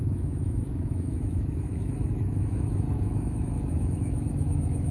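Steady low rumble with a thin, steady high-pitched tone above it.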